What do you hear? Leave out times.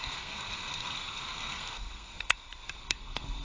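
Heavy rain falling, a steady hiss.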